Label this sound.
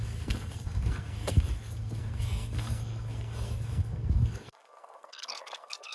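wind noise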